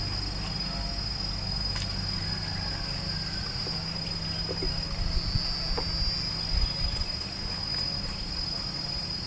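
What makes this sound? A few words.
insects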